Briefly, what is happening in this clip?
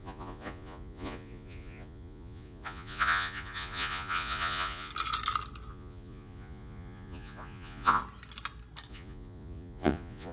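Kitchen handling sounds.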